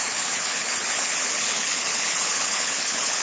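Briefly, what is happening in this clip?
Small waterfall splashing into a shallow pool: a steady, unchanging rush of falling water with a bright hiss on top.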